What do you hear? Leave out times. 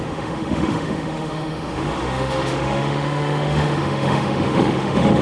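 Off-road vehicle's engine running as it drives a rough dirt trail, its note stepping up and down with the throttle, with louder jolts and rattles over bumps several times.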